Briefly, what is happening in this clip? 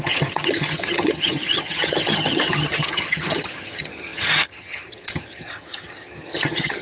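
Baitcasting reel and rod working a Yara Shotgun 90 popper.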